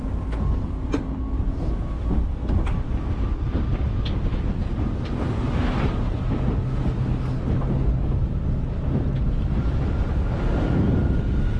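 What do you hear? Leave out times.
Steady rush of wind on the microphone and water streaming past the hull as the Navier electric hydrofoil boat runs across choppy water.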